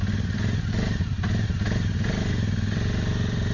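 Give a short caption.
ATV engine idling steadily, with a few light clatters.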